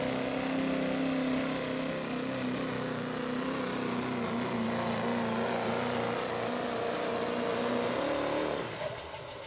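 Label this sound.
diesel truck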